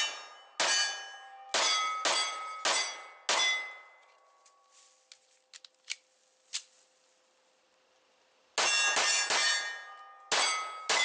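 Pistol shots fired in quick strings, each followed by a metallic ringing like struck steel targets: about eight shots, then a pause of a few seconds with small clicks of a magazine reload, then about six more shots and a last quick group of three near the end.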